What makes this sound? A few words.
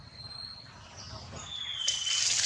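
bird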